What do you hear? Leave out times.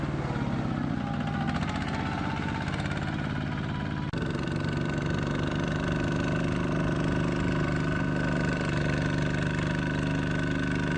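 The single-cylinder diesel engine of a two-wheel walking tractor runs hard under load as it drags a loaded trailer through deep paddy mud. Its note sags and picks up again a few times.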